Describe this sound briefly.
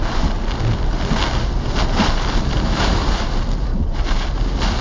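Tornado wind and rain battering a car, heard from inside the cabin: a loud, steady rush with frequent sharp surges.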